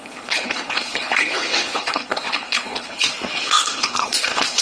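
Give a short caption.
People eating steamed snow crab leg meat.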